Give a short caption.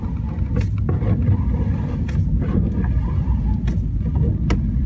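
Steady low rumble of an engine running, with scattered sharp clicks and knocks.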